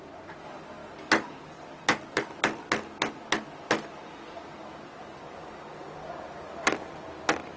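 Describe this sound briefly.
Fingers striking the surface of a non-Newtonian fluid in a plastic tub, each quick jab making a sharp tap as the fluid firms up under the impact.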